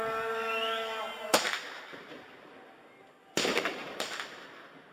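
A blaring horn holding a chord of several tones stops about one and a half seconds in. Then come four sharp bangs from bird-scarer (Vogelschreck) pyrotechnic cartridges, each trailing an echo: one as the horn stops, two close together about two seconds later, and one near the end.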